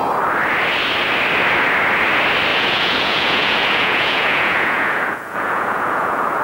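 A steady rushing noise effect, like wind or static, on a film soundtrack. Its hiss brightens about half a second in and drops out briefly around five seconds in.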